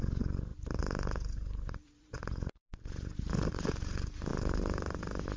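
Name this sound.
cat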